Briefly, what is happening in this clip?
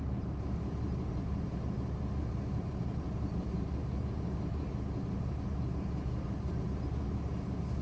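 Caterpillar C13 ACERT diesel of a NABI 40-SFW transit bus, heard from on board, running steadily.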